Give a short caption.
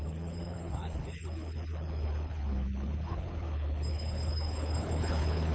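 Off-road 4x4's engine running steadily at low revs in low range, with tyres working through mud and puddle water on a rutted track.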